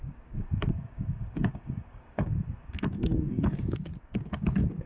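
Typing on a computer keyboard: irregular clicking keystrokes with low thumps underneath.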